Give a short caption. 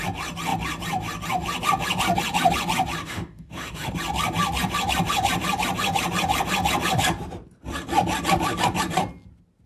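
Hacksaw cutting through a brass 9mm cartridge case clamped in a metal vise, in quick, steady back-and-forth strokes.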